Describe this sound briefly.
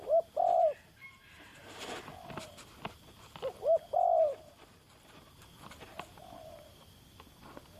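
Doves cooing.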